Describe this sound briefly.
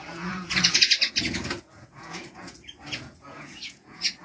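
A flock of small finches and sparrows chirping and calling.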